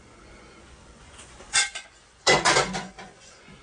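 A metal spoon clinking against ceramic dishes: one sharp clink a little before halfway, then a louder clatter of a few knocks about two and a half seconds in.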